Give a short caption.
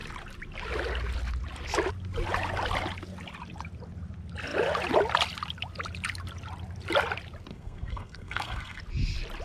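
Small waves lapping and splashing irregularly against a rocky lakeshore, with a low rumble underneath.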